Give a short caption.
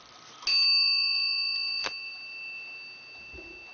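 Warmink (Wuba) Zaanse wall clock with an 8-day Atlas movement, striking on its bell.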